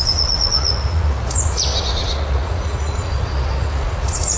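Woodland songbirds calling: a short high trill, then a few high chirps that sweep downward, over a faint steady low rumble.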